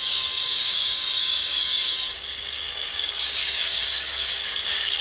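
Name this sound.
angle grinder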